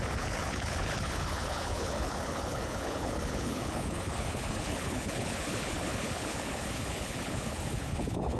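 Sea waves breaking and washing in as surf on the shore, a steady rushing noise, with wind buffeting the microphone. A few louder gusts near the end.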